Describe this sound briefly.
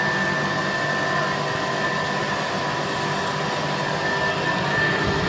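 Industrial flatwork ironer running with a sheet feeding through its rollers: a steady machine hum with a high steady whine over it.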